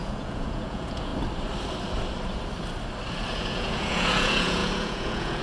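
Driving noise heard from inside a truck cab: steady engine and tyre noise, with a louder swell that rises and falls about four to five seconds in.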